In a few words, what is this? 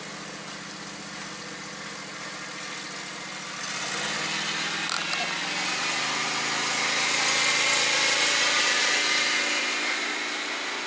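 lawn tractor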